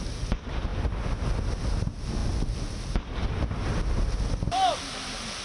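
Wind buffeting the microphone in a heavy low rumble, with a few sharp knocks. It cuts off about four and a half seconds in to a quieter steady hiss, with one short falling call.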